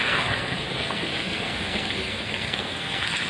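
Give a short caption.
Steady rush of water running from a garden hose.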